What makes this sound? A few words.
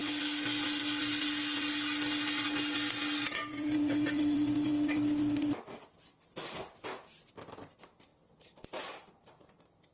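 band saw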